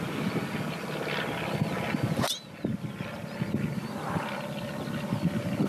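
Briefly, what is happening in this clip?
A driver swung at full speed.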